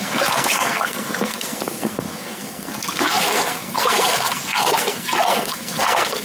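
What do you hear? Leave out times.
Pond water splashing and trickling inside a fine-mesh fishing net full of small fish as the net is handled, in uneven bursts with a few sharp little clicks.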